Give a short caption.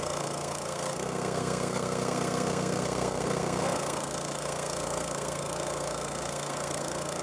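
Gas pressure washer with a Honda-clone engine running steadily, with the hiss of its water spray.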